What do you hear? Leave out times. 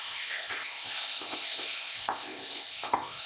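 Stuffed okra sizzling in hot oil in a nonstick kadai while a wooden spatula stirs and turns it.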